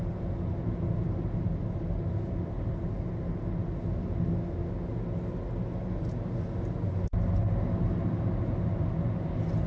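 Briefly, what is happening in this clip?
Driving noise inside a Maruti Suzuki Baleno's cabin.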